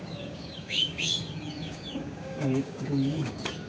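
Small birds chirping repeatedly in short, high, sliding calls, the loudest burst of chirps about a second in. A low voice, either a man speaking or a dove cooing, comes in near the end.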